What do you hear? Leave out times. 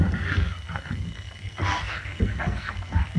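A dog's paws thudding and scuffling on a rug over a wooden floor as it jumps and lunges after a lure swung on a stick, a run of irregular low thumps.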